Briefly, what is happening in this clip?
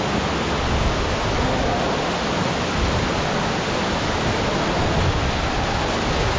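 Tukad Cepung waterfall pouring into its rock pool: a loud, steady rush of falling water and spray.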